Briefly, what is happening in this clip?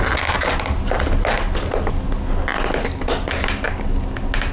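A kitchen knife cutting through a large baked mooncake: a run of irregular crunching clicks as the blade breaks through the crust and dense filling.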